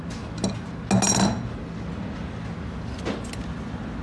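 Metal faucet parts clinking: a short, rattling clink about a second in as the metal spout and its flange ring are fitted into the brass valve body, with a couple of faint ticks later.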